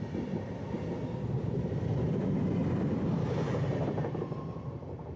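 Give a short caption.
SBB Re 460 electric locomotive hauling a passenger train away from the station.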